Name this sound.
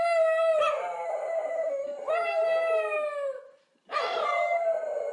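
dog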